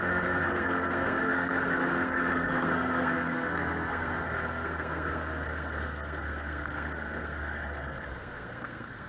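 Quad bike (ATV) engine running steadily while riding, heard from the machine itself, easing off and growing gradually quieter in the second half.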